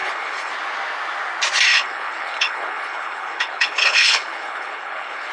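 Small metal parts being handled, with a few short, light metallic clinks and scrapes about two seconds in and again around four seconds in, over a steady faint hiss.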